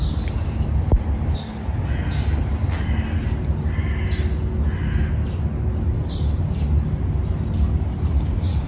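Birds calling in short, repeated high calls over a steady low rumble, with one sharp knock about a second in.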